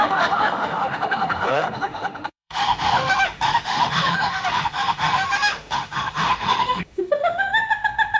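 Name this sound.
goose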